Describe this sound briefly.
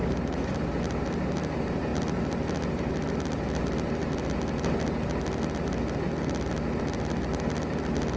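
A semi-truck's diesel engine idling steadily.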